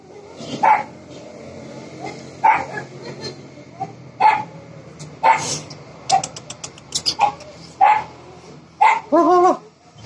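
Dog barking in single sharp barks, roughly one a second, with a longer wavering cry near the end.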